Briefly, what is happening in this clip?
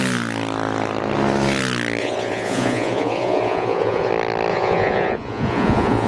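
Tuned cars' and supermoto motorcycles' engines revving hard and passing by at speed, several pass-bys in a row. The engine pitch climbs through the gears and drops as each vehicle goes by.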